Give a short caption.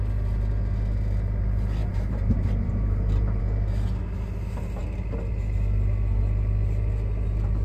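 Bull SD backhoe loader's diesel engine running steadily under load while the backhoe bucket digs soil and swings it to a trolley, with scattered short knocks and scrapes of the bucket in the earth.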